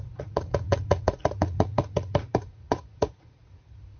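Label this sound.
plastic box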